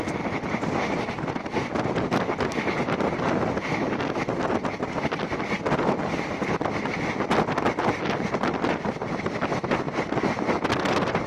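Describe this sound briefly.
Passenger train running at speed, heard from its open door: loud wind buffeting the microphone over the steady running noise of the coaches, with frequent small clicks and knocks from the wheels and track.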